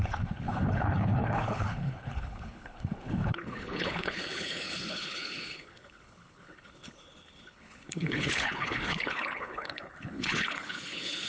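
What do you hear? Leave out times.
Scuba diver's breathing heard underwater through a regulator.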